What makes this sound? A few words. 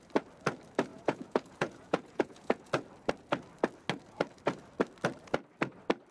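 threshing flail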